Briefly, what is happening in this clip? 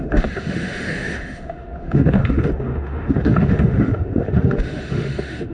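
Scuba diver breathing through an open-circuit regulator underwater.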